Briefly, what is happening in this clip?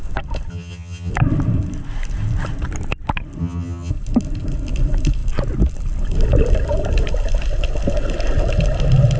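Underwater water noise around a diving camera's housing: a low, dense rush with scattered clicks.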